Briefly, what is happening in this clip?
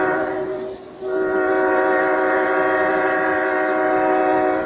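Locomotive air horn blowing two blasts at a steady pitch.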